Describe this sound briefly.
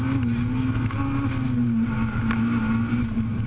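Rally car engine heard from inside the cabin, its note climbing and dropping again and again as the car accelerates and eases off through the stage, over a constant low drone.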